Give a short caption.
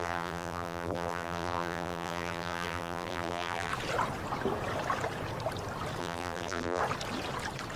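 Small waves lapping against shoreline rocks.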